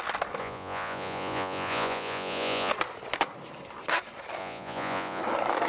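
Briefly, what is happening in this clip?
Skateboard wheels rolling on concrete, with sharp clacks of the board popping and landing, in several separate runs that start and stop abruptly.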